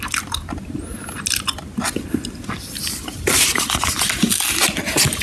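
Paper wrapper of a chocolate bar being handled and unfolded: faint scattered crinkles at first, growing denser and louder about three seconds in.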